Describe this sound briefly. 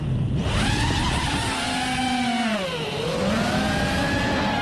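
Drone's electric motors and propellers whining with the throttle.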